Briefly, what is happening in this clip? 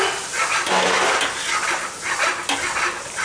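Kitchen clatter of scattered metal clinks and knocks, with a metal ladle stirring and knocking in a large stainless-steel stockpot of broth.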